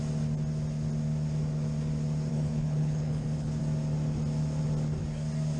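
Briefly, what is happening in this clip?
Outboard motor on a boat underway, running at a steady cruising speed with an unchanging hum, over the rush of wind and water.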